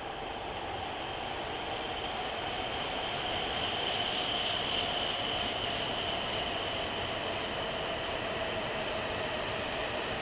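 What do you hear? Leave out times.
E6 series Shinkansen train pulling slowly into the platform, with a steady high-pitched squeal and a lower motor whine that falls in pitch as it slows.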